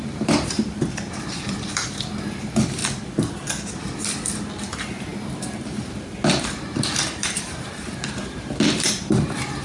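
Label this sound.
paper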